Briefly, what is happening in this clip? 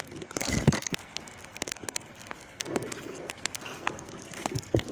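Lake water sloshing and lapping right at the microphone as people wade through chest-deep water.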